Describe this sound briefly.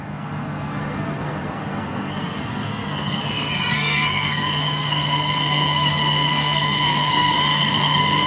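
Train running on the rails through the station, its wheels squealing at high pitch.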